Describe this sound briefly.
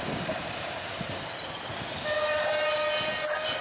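Train of London Underground S Stock cars hauled by Class 20 diesel locomotives passing close by, wheels clattering over rail joints.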